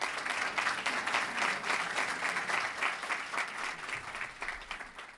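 Audience applauding, the clapping thinning out toward the end before the sound cuts off abruptly.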